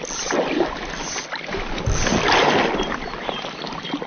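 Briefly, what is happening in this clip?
Water sloshing and splashing around an angler wading in shallow water.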